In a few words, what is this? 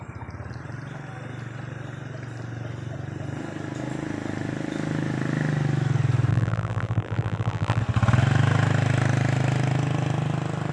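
motorcycle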